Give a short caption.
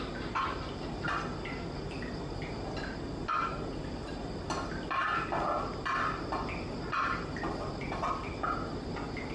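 Metal utensil scraping and knocking against a wok as stir-fried food is scraped out onto a plate, in irregular strokes, over a steady high background tone.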